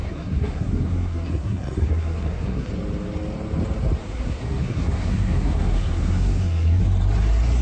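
A car engine running at low revs as an Audi TT roadster drives slowly past; the low rumble grows louder near the end.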